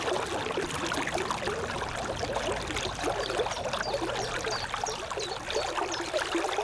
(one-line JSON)
{"title": "Mont-Saint-Guibert, Belgique - The river Orne", "date": "2016-04-10 15:50:00", "description": "Recording of the river Orne, in a pastoral scenery.\nAudioatalia binaural microphone used grouped and focused on the water.", "latitude": "50.63", "longitude": "4.63", "altitude": "99", "timezone": "Europe/Brussels"}